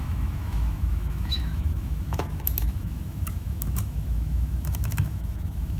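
Laptop keyboard keys clicking in scattered taps, with a quick run of taps near the end as a number is typed into a spreadsheet's search box, over a low steady rumble.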